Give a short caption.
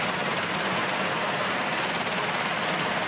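Sikorsky VH-3 Sea King (Marine One) helicopter running on the ground, with a steady turbine whine and rotor noise.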